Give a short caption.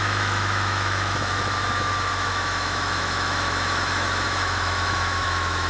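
BMW R 1200 GS boxer-twin engine running steadily under way, mixed with wind and road noise, with a thin high whine that rises a little and falls back.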